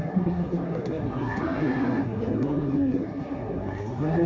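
Cattle mooing, several animals calling over one another, with one louder drawn-out moo that rises and falls about one and a half seconds in.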